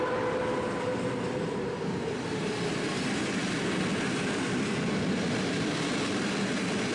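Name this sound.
passenger train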